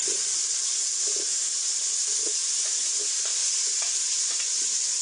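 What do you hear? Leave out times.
Food being sautéed in hot oil in an aluminium pot.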